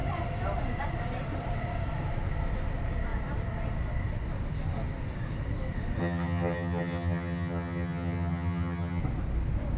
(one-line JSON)
{"title": "Taipei, Taiwan - in the MRT train", "date": "2012-10-28 16:53:00", "latitude": "25.14", "longitude": "121.49", "altitude": "12", "timezone": "Asia/Taipei"}